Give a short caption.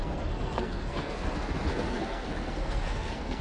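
Steady wind and wave noise, with wind rumbling on the microphone.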